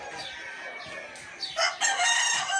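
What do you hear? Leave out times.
Roosters crowing several times.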